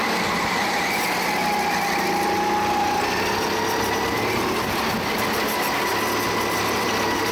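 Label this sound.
go-kart engine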